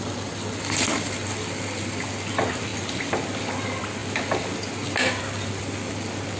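Steel slotted spoon clicking against the frying pan while fried kachoris are lifted out of the oil and set down on paper towel: a few scattered light clicks and taps, the sharpest about five seconds in.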